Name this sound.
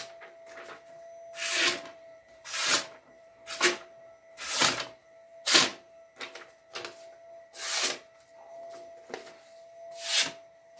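knife cutting paper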